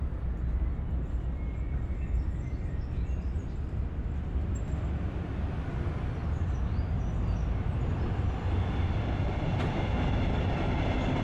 Eifelwall, Köln - multiple sonic traffic pattern
the sonic pattern of traffic at this place is quite interesting: trains of all kind on different levels, cars, bikes, pedestrians. the architecture shapes the sound in a very dynamic way. traffic noise appears and fades quickly, quiet moments in between.
(SD702, Audio Technica BP4025)
Deutschland, European Union, 25 April 2013, 20:05